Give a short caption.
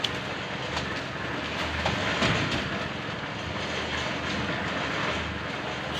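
Steady machine noise with scattered knocks and clatter, and voices in the background.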